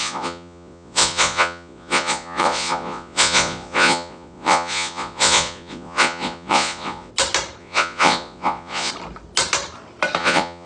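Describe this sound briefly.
Hand ratchet clicking in quick runs of sharp clicks as the wheel's lug nuts are tightened, with a couple of short pauses between nuts.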